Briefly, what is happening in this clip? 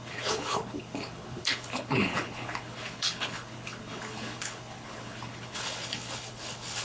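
Close-up eating sounds: wet chewing and lip smacks with a few sharp mouth clicks as a man eats seafood boil.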